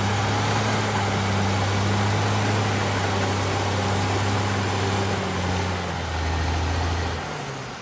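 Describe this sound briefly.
Caterpillar D6R XL bulldozer's diesel engine running under load as the blade pushes through brush, a loud steady drone.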